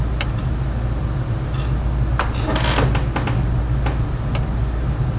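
Scattered sharp drips and taps over a steady low hum, with a quick cluster of them about two and a half seconds in: storm runoff dripping onto hard surfaces.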